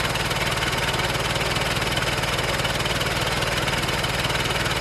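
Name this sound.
car engine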